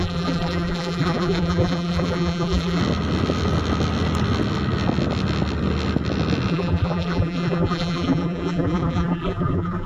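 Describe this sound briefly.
Engine of the vehicle carrying the phone running steadily at road speed, with wind noise on the microphone.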